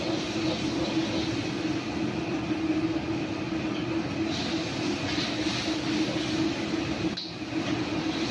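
Steady loud roar of a commercial gas wok burner on full flame, with the kitchen's extraction running, while food is stir-fried in a wok with a metal spatula. The roar dips briefly a little before the end.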